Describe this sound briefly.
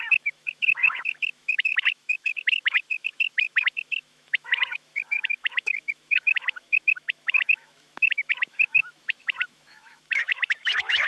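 Rain quail calling: quick series of short, sharp repeated notes, used as a lure call for quail hunting.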